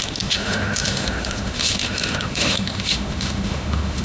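Scattered light clicks and crackles of a stack of 2-euro coins being handled in gloved hands just after the roll is opened.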